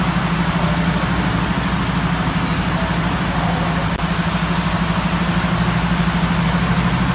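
Diesel engine of a tanker truck's tractor unit running at low, steady revs, with an even pulsing throb.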